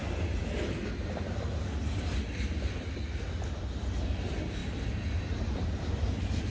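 Freight train cars rolling past at close range: a steady, heavy rumble of steel wheels on the rails, with a run of sharp clicks near the end.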